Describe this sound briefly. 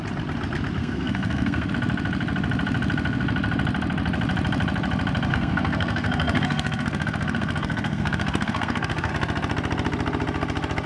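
Tractor's diesel engine running continuously under load.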